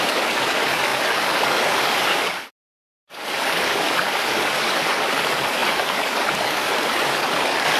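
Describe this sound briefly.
Steady rushing of creek water pouring down into a round, funnel-shaped whirlpool hole.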